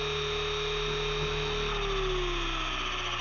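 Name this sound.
RC helicopter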